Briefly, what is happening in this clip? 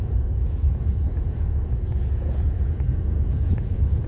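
Car driving, heard from inside the cabin: a steady low rumble of engine and tyres on a snow-packed road, with a few faint knocks.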